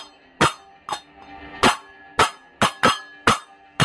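A pair of small children's toy hand cymbals clashed together about ten times at an uneven pace, each clash a sharp hit with a short, thin ring. They are too small to make a proper cymbal sound.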